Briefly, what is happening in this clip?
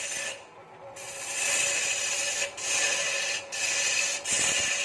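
Hand-held turning tool cutting into a large wooden stool blank spinning on a belt-driven wood lathe.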